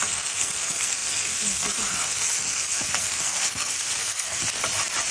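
Slices of marbled wagyu beef sizzling on a hot steel flat-top griddle, a steady hiss with scattered crackles and pops from the fat and the wood fire.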